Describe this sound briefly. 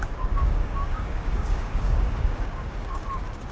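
Outdoor noise dominated by wind rumbling on the microphone, with a net crayfish trap being handled and moved about at the water's edge.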